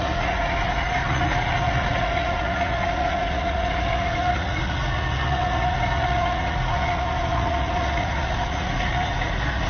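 New Holland 3630 tractor's diesel engine pulling a working Jagatjit super seeder in the field, running steadily under load with a steady whine over the engine drone; the whine briefly drops out about halfway through.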